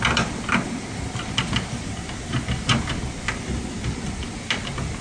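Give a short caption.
A small screwdriver turning screws into the plastic bottom case of a Dell Vostro 3560 laptop: faint, irregular clicks and ticks.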